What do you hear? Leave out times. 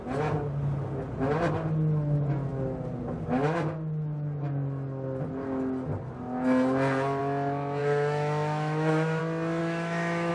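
BMW M4 GT4 race car's twin-turbo straight-six engine, heard from inside the cockpit. It accelerates hard up through the gears.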